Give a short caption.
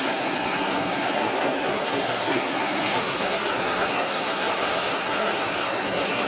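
Bombardier Q400 turboprop taxiing, its Pratt & Whitney PW150A engines and six-bladed propellers running with a steady whine.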